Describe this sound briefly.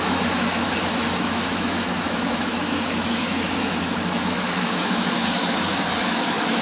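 Steady drone of a Megabus coach, engine and ventilation running together, heard from inside the cabin.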